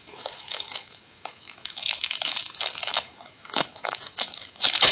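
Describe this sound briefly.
A hockey card pack being torn open by hand, the wrapper crinkling and crackling in irregular bursts.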